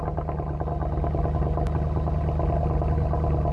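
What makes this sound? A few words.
car engine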